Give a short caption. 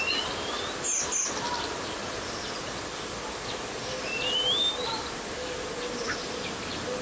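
Small songbirds chirping and twittering over a steady background hiss.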